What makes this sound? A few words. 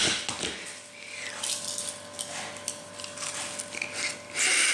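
handling noise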